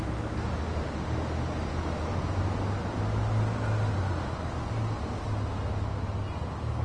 WLD, Bologna, Italy, traffic, noise, street